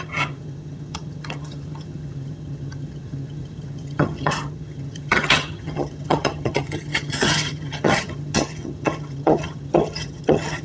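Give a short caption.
Spatula knocking and scraping against a frying pan while scrambled eggs are stirred.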